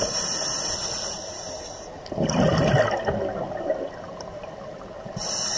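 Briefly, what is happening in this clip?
Scuba diver breathing through an open-circuit regulator underwater: a hissing inhale through the demand valve.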